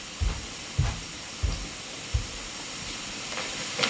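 Steady hiss of recording background noise in a quiet room, broken by four soft, low thumps in the first half, about two every second and a bit.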